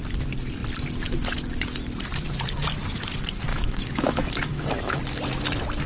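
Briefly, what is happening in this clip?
Splashing and slapping in shallow muddy water as fish are grabbed by hand and flop about in the puddle, with scattered sharp splashes, several of them louder than the rest.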